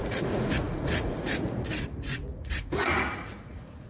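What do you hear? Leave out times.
Hands handling tools and parts at a workbench.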